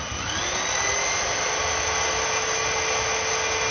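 Electric drill motor spinning up in the first half second, then running at a steady pitch while its bit presses into a broken bolt on an electric planer, drilling to back the bolt out.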